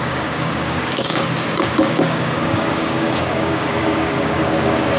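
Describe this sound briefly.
Dry hamster seed mix of sunflower seeds and grains dropped by hand into a small stainless-steel bowl: scattered clicks and rattles of seeds on metal and light clinks of the jars.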